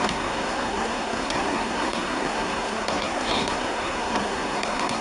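Computer mouse buttons clicking faintly, about ten short, scattered clicks over a low background hiss.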